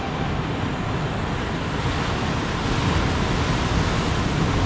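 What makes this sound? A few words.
ocean surf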